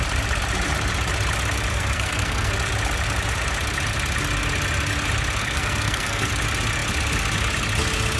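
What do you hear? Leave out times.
Engine of a vintage grey Ferguson tractor running steadily at low speed while it pulls a plough through the field.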